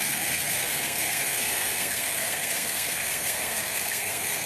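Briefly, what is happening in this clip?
Fountain water jets pouring and splashing into a stone basin.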